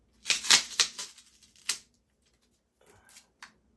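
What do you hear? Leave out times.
Handling clicks and rustles of a battery and its red leads with a yellow XT-60 plug being fitted to a model helicopter.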